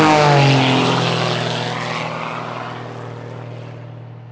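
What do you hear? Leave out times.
A propeller aircraft flying past: it rises out of silence.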